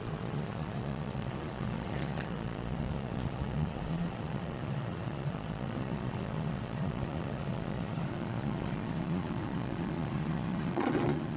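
Ford F-250's 5.4-litre V8 gas engine idling steadily. About ten and a half seconds in there is a sharp click, and a second later a small electric motor starts with a whine that rises quickly and then holds steady.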